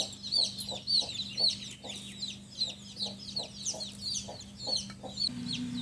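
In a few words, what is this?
chicken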